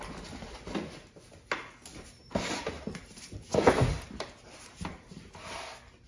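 A young dog's paws and claws clattering and scuffing on a raised plastic place board and a concrete floor as it hops on and off the board, in a series of knocks with the loudest about three and a half seconds in.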